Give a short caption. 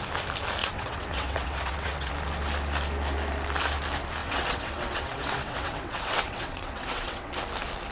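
Thin plastic packaging crinkling and rustling in irregular crackles as a plastic-wrapped pouch is pulled open and handled.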